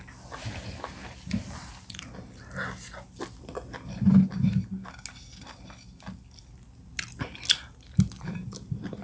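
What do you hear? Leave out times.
Close-miked eating sounds: chewing of oat fufu and bitterleaf soup, with many wet mouth clicks and smacks and low swallowing sounds.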